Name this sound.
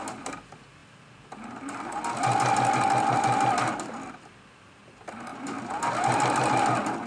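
sewing machine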